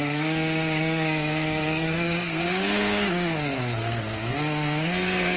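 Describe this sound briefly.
Chainsaw cutting into the base of a standing tree, its engine held at full throttle with the pitch sagging and recovering as the chain bites.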